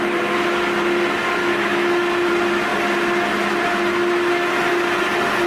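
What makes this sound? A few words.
electric train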